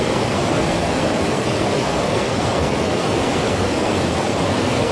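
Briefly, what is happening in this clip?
Water pouring over a dam spillway: a steady, even rush of falling water.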